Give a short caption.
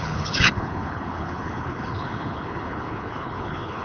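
Meadow ambience.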